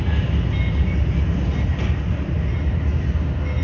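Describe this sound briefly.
Diesel freight locomotives running past close by.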